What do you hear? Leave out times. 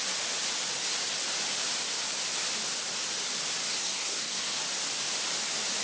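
Fuentetoba waterfall, source of the Río Golmayo, pouring down a rock face and heard close up at its base: a loud, steady rushing hiss.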